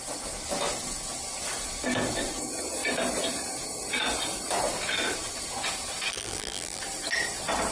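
Light wooden clicks and knocks from a homemade chain-reaction machine built of wooden blocks and tracks as it runs, irregular and roughly one every half second to a second. The loudest knock comes near the end.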